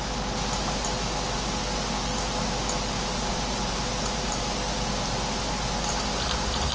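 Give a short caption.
Steady microphone hiss with a faint electrical hum, and a few scattered faint clicks from a computer mouse and keyboard.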